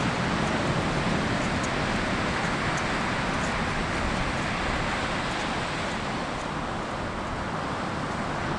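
Ocean surf washing steadily on the beach, a little louder in the first half and easing off.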